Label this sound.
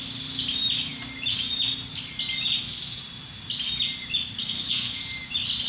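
bird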